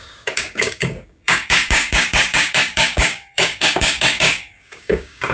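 A screwdriver tapping on a pin in an airsoft M16A1's lower receiver to drive it out: a quick run of about ten sharp metal taps, a short pause, then about five more.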